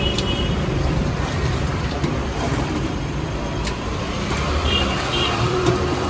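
Steady rumble of road traffic, with faint high tones near the start and again about five seconds in, and a single click about four seconds in.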